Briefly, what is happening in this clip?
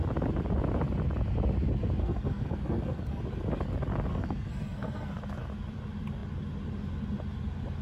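Car driving on a wet road, heard from inside the cabin: a steady low rumble of engine and tyres.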